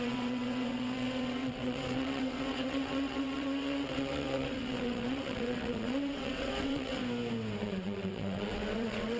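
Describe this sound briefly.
Touring car's racing engine heard from inside the cockpit, running hard at high revs. Its pitch dips and climbs again several times as the driver lifts off and works through the gears for corners.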